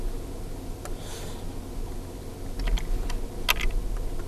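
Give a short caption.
A few scattered light clicks from a computer pointing device being used to hand-write on screen, over a faint low hum.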